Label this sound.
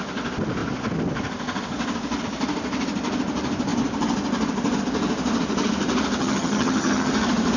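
steam train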